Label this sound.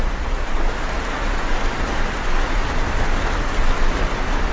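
rain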